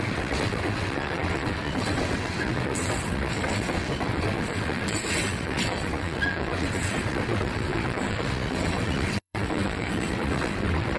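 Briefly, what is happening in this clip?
Freight train cars rolling past with a steady rumble, wheels clicking over rail joints.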